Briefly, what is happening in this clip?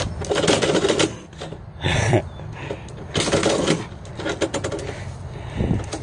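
Paper envelopes scraping through a metal door mail slot and being shoved back out by a cat inside, the slot's flap clattering, in several short bursts.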